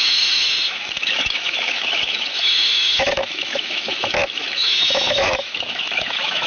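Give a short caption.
Scuba diver breathing through a regulator.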